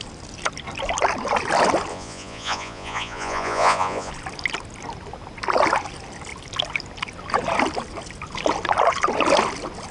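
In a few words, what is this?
canoe paddle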